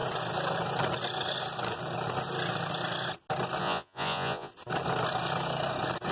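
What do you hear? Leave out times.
Scroll saw running and cutting internal cuts in half-inch oak with a number three blade, a steady buzz. It drops out briefly several times.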